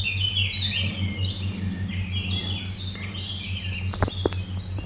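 Wild birds singing in the surrounding trees, many short high chirps and phrases overlapping, over a steady low hum. A couple of soft clicks about four seconds in.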